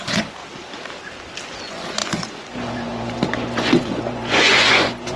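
A knife cutting into a whole uku (green jobfish) being filleted on a plastic folding table: a few sharp clicks and taps, then a longer scraping swish near the end. A low steady hum comes in about halfway through.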